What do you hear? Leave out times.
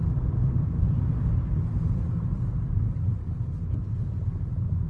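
Car driving, heard from inside the cabin.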